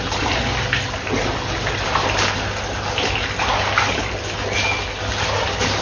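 Pond water splashing and trickling in small irregular splashes as a hand wipes a filter sponge along the inside of a glass pond window.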